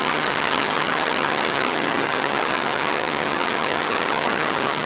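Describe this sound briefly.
Shallow river rapids rushing steadily around a kayak.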